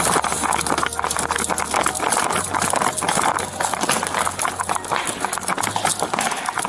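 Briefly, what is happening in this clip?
Fast running footsteps slapping a hard shop floor, heard close up from a body-worn camera whose wearer is running, with quick, irregular knocks throughout.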